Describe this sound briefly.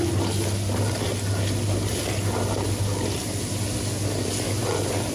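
Chopped onions and tomato sizzling and bubbling in oil in a pot as they are stirred with a wooden spoon, over a steady low hum.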